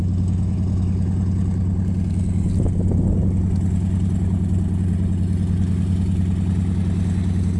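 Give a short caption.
Light single-engine aircraft engine running steadily.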